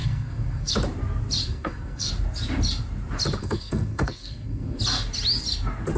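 Computer keyboard keystrokes: irregular short clicks, a few a second with pauses between, as a string of letters and digits is typed, over a steady low hum.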